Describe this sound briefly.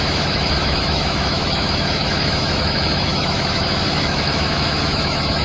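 School bus engine idling steadily, with a constant hiss over a low hum.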